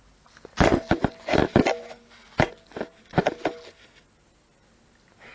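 A quick run of about a dozen sharp knocks and clatters right at the microphone, starting about half a second in and stopping around three and a half seconds in, with a brief ringing hum under the loudest ones: the sound of things being handled against or beside the camera.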